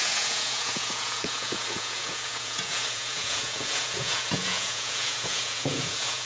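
Ground beef and onion filling sizzling steadily in a frying pan, with a few light clicks and knocks scattered through.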